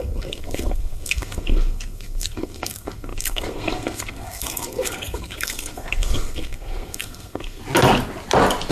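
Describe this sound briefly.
Close-miked ASMR eating of fufu with egusi soup.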